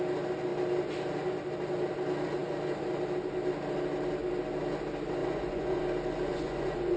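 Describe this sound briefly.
A steady hum with several fixed tones.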